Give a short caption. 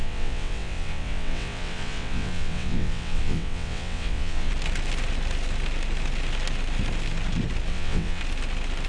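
Heavy rain pattering on a car's windshield and body, heard from inside the car, with a steady low rumble. The windshield wiper sweeps across the glass.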